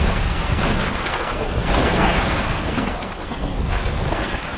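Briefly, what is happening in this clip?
Wind buffeting the microphone over the steady wash of choppy open-ocean water against a small boat.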